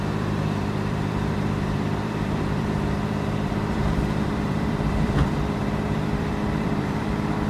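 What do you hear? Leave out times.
Scania L113CRL bus's rear-mounted 11-litre six-cylinder diesel idling steadily, heard from inside the saloon near the back.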